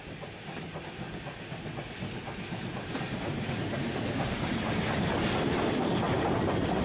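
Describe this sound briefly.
LNER Class J72 0-6-0 tank engine running past on the station loop, its wheels clicking over the rail joints and points, with steam hissing. It grows steadily louder to a peak as it passes, with a few sharp clanks early on.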